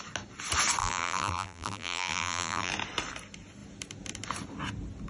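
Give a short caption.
Paper rustling and scratching as the card flap of a lift-the-flap picture book is handled and lifted, in several short scratchy stretches.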